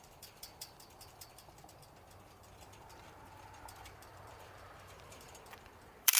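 Steady low outdoor background noise with a few faint ticks. Near the end a much louder sound with a wavering high pitch cuts in suddenly.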